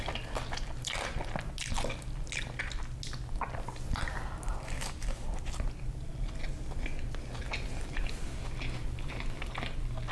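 Close-miked biting and chewing of a burger: irregular wet mouth clicks and soft crunches, with no talking.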